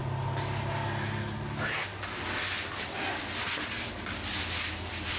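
A steady low hum for about two seconds, then rustling and light shuffling as clothing (skirt and stockings) is handled and adjusted.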